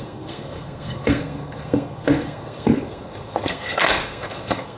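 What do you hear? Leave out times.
Pav buns being cut with a small knife and handled on a ceramic plate.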